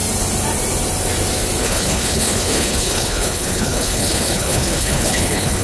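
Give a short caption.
Steady hiss-like hubbub of a crowded metro station entrance, with many people walking through and no single sound standing out.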